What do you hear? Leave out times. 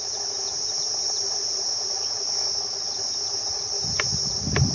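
Steady high-pitched insect chirring.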